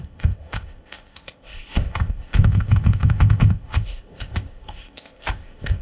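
Typing on a computer keyboard: irregular single key clicks, with a quicker run of keystrokes from about two to three and a half seconds in.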